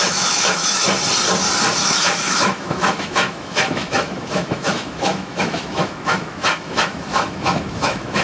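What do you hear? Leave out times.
Steam locomotive working a passenger train away.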